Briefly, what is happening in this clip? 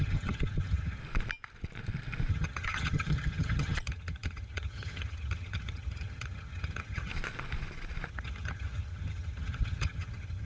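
Giant mountain bike ridden fast down a dirt and gravel forest trail: tyres rumbling over the ground, with frequent rattles and knocks from the bike over bumps.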